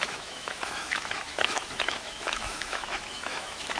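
Footsteps on a concrete path and steps, an uneven run of short taps and scuffs several times a second.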